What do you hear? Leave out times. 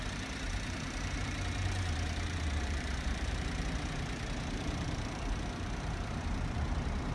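Honda Acty HA4 kei truck's small three-cylinder engine idling steadily.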